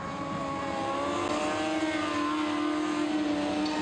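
A vehicle engine held at high revs, a steady whine whose pitch wavers slowly up and down.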